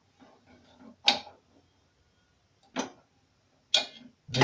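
Wooden spoon knocking against the rim of an aluminium cooking pot: three sharp knocks, the loudest at the start, with faint stirring between.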